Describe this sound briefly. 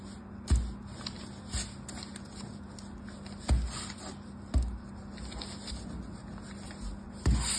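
Crumbly soap-and-starch mixture crunching and crackling as it is squeezed and pressed together by hand, with occasional sharp thumps as it is pressed down onto the table.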